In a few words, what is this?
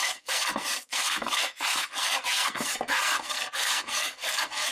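slicer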